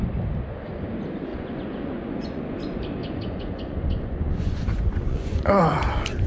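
Low wind and water rumble on the microphone of a wader in shallow water, with faint regular clicks. About four and a half seconds in comes a rush of splashing and rustling, then a man's short 'oh' that falls in pitch, the loudest sound here, followed by scattered clicks.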